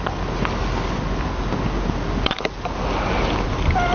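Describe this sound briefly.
Calico cat scuffling on a fabric couch, with scattered clicks and rustles.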